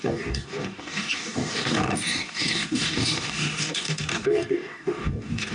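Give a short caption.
Fishing rods and reels being handled and pulled from the rod storage of an aluminium boat: irregular clicking, rattling and knocking.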